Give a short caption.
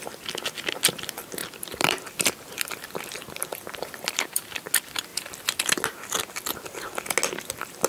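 A person chewing raw cucumber: irregular crunches and chewing clicks.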